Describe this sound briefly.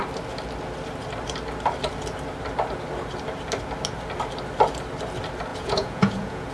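Hand-crank string winder turning the tuning machines on a Yamaha FG-251 acoustic guitar's headstock during restringing: scattered light clicks and ticks at uneven spacing.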